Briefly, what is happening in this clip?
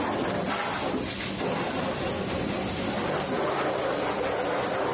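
Water spraying from a garden hose nozzle onto a car body as it is rinsed.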